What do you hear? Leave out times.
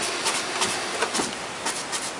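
A large round paintbrush stippling paint onto a fascia board: dense, irregular dabs and scrubbing of the bristles against the board.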